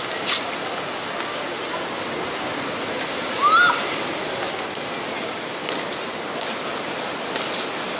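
Steady seaside ambience: a wash of ocean surf breaking on the shore. A few light clicks, and a short high rising-and-falling call about three and a half seconds in.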